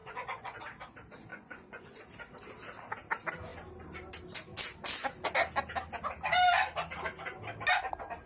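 Caged gamecock roosters clucking, with a run of loud, sharp calls near the middle and a short pitched call a couple of seconds later.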